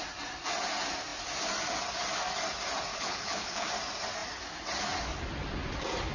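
Handheld electric mixer running in a bowl, beating an avocado and cream mixture for ice cream: a steady motor hum with a hissing churn. It stops near the end, followed by a single knock.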